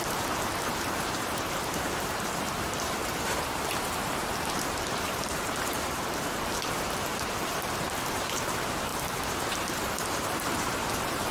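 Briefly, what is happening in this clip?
Gentle rain falling steadily, an even hiss with many small drop ticks scattered through it.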